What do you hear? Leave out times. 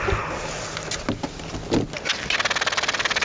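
Knocks, clicks and scrapes of wooden beehive covers being lifted off and set down as the hive is opened, with two stretches of hiss in between.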